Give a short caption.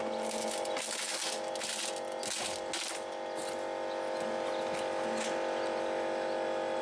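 Donaris Puma EA hydraulic band sawmill running with a steady hum from its motor and hydraulic pump, while its hydraulic chain log turner handles the log with scattered knocks and clicks.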